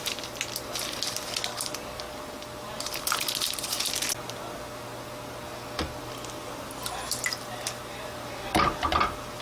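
Ginger pieces and green onion root dropped by hand into a glass pot of water and pork ribs, giving small plops, splashes and clicks in scattered clusters. Near the end cooking wine is poured from a bottle into a metal measuring spoon over the pot, with one louder, brief sound about eight and a half seconds in.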